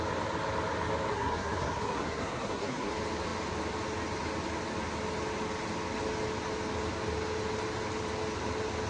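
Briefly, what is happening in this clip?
Evaporative air cooler running steadily, its fan giving a constant rushing noise with a faint hum.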